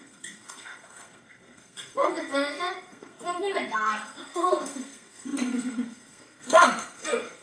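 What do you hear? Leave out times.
Metal spoons clinking and scraping in bowls of dry cereal being eaten fast, with muffled voices, hums and laughter through full mouths.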